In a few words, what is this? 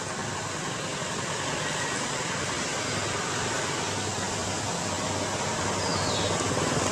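vehicle engine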